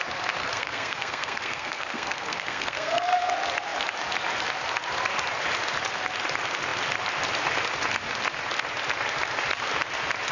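Concert audience applauding, dense steady clapping. One short rising whoop rises above it about two and a half seconds in.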